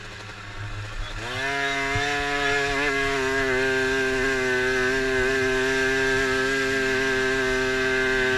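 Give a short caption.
A youth dirt bike's engine heard from on board, revving up and falling back again and again with throttle and gear changes.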